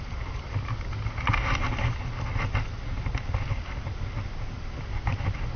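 Low wind rumble on an action camera's microphone, with scattered faint rustles and clicks of a clothing sleeve brushing against the camera, a small cluster of them about one and a half seconds in.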